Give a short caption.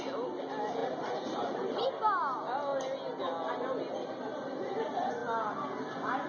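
Indistinct chatter of many overlapping voices in a busy restaurant dining room, with no single speaker standing out.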